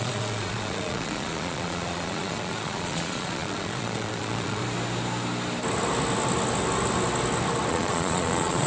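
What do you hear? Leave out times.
Glass edge-polishing machine running with a steady motor hum and the grinding of its wheels on the mirror edge, with a few faint clicks.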